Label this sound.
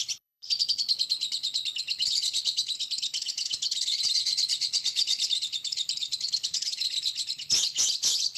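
lovebird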